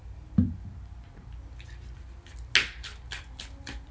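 Tarot cards being handled and laid out by hand: a dull thump about half a second in, a sharp card rustle near three seconds in, and a few faint card ticks.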